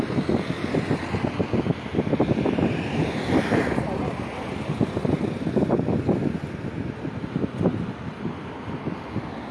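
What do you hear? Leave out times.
Wind buffeting a phone microphone on a moving vehicle, over the rumble of road and traffic noise.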